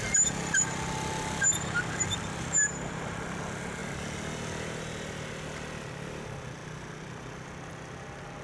Kruisplein, Rotterdam, Netherlands - Kruisplein
A busy day in the city center. Recent research indicates that this is one of the noisiest points in the city. Recorded with ZoomH8
Zuid-Holland, Nederland, January 2022